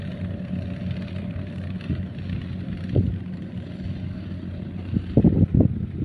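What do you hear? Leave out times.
Kubota DC-70 Plus combine harvester's diesel engine running steadily under harvesting load as it cuts rice.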